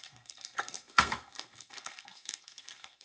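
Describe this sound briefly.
Plastic toy kitchen pieces being handled.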